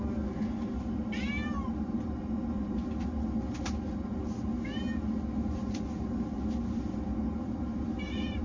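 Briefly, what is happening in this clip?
Ginger tabby cat meowing repeatedly.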